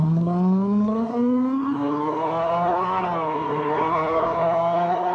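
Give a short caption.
Ferrari V12 supercar engines revving hard.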